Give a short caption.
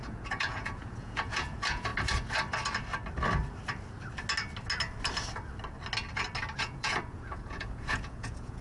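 Hand tools clinking and tapping against the steel of a car's front steering knuckle and suspension parts: irregular light metallic clicks.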